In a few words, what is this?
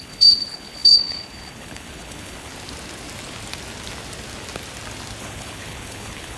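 dog whistle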